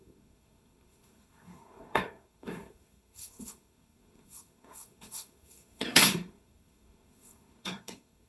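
Scattered light taps and short scratchy strokes of drawing at a desk, coming irregularly. The loudest is a brief scrape about five and a half seconds in.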